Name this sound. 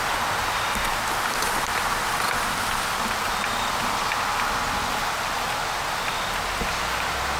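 ambient noise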